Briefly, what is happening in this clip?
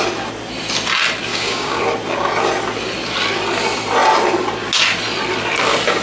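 A metal spoon scraping round the bottom of a pot as it stirs thick pumpkin soup, in repeated scraping strokes with a couple of sharp knocks of the spoon against the pot.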